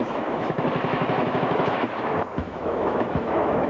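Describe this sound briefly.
Sustained gunfire from rifles and machine guns, many shots overlapping irregularly.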